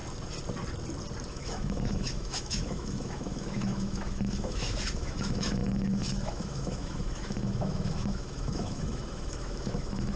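Fishing reel being cranked in spurts against a hooked coho salmon on a bent rod, with short clicks from the reel, over a steady low rumble.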